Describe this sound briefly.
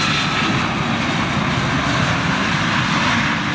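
Saab 37 Viggen's Volvo RM8 turbofan running at taxi power as the jet rolls past.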